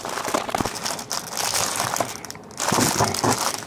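Cardboard box being opened and a plastic-wrapped plastic lunch box pulled out: rustling cardboard and crinkling plastic film, with scattered small clicks and knocks that grow louder about three seconds in.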